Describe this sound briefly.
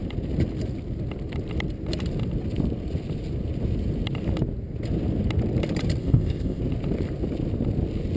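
Norco Storm hardtail mountain bike on 26x2.5 Continental Mountain King tyres riding fast down a dirt singletrack. It starts quiet and builds to a steady, loud rumble as the bike picks up speed, with occasional sharp knocks over bumps.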